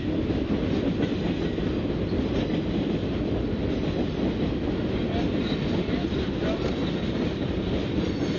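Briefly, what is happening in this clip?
Union Pacific freight train of boxcars rolling past at close range: a steady, loud noise of steel wheels running on the rails.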